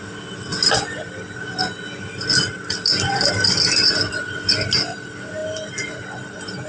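Glass bangles clinking and jingling on the wrists as the hands roll and pinch off dough, in short bursts about a second in and a busier run in the middle.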